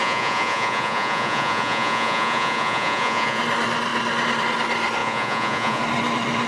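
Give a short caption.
Countertop electric blender running at one steady speed, blending orange pieces with liquid into juice. The motor holds an even pitch throughout.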